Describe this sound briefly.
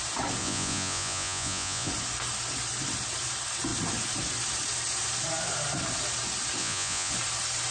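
Chicken feet sizzling as they go into a frying pan of hot oil and sautéed spices and are stirred, with a steady hiss. A few short knocks break through.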